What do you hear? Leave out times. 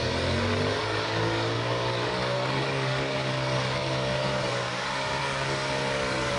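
Modified pulling tractor with two supercharged engines running at full throttle, its pitch climbing steadily through the run.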